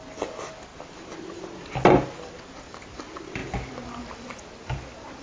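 Close-miked eating of rajma and rice by hand: chewing, with one short, loud wet mouth sound about two seconds in. Later come soft clicks and light knocks as fingers gather rice from the steel thali.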